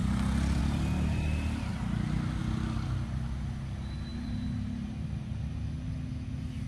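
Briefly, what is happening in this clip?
Road traffic.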